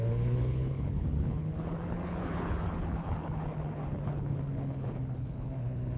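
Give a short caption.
Sport motorcycle engine heard from the rider's seat.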